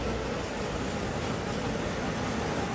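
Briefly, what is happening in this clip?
Two-car Tatra T3 tram running past close by on its rails: a loud, steady rumble and rush of noise with a faint steady hum.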